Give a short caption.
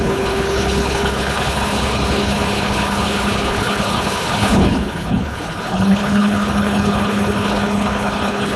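Mack garbage truck's diesel engine idling steadily.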